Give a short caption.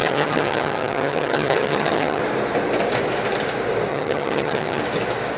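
HO scale model train running around the layout track: a steady whir from the model locomotive with irregular light clicks from the wheels crossing the track joints.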